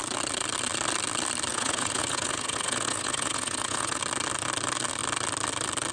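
Hand-spun prize wheel, a caster wheel on a metal bracket, set going with a hard spin and whirring steadily on its axle.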